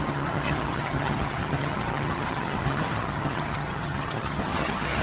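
Hoofbeats of a Westphalian mare cantering on a sand arena, scattered soft thuds over a steady background hiss.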